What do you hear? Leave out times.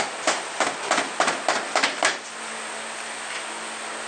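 Mallet tapping repeatedly on the aluminium cylinder-head cover of a KTM RFS four-stroke engine to break the sealed cover loose.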